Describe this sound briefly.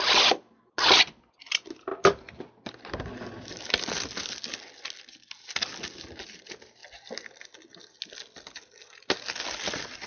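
Panini Prizm trading-card boxes and foil card packs being torn open by hand: a run of ripping and crinkling.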